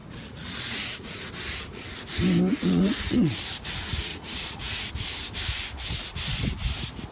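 Stiff-bristle deck brush scrubbed hard back and forth over wet Dekorator Voyage composite decking boards, about three strokes a second, stopping shortly before the end: heavy-duty scrubbing to lift grime out of the board grain. About a third of the way in, a few short low pitched sounds come over the scrubbing.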